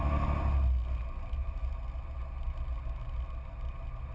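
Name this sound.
diesel truck exhaust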